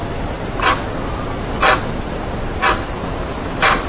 Sound effects > Other mechanisms, engines, machines
ticking of the clock 2
ticking of the clock
clock, ticking, time